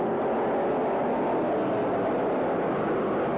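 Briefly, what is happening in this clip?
A field of stock car engines running hard at race speed, a steady, unbroken din with engine notes rising and falling as the cars pass.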